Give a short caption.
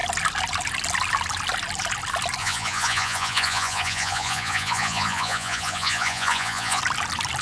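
Small babbling brook, a steady trickling and splashing of shallow running water.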